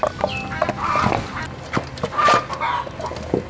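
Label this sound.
chicken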